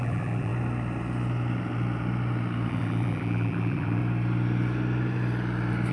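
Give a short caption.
Diesel tractor engines working hard under load.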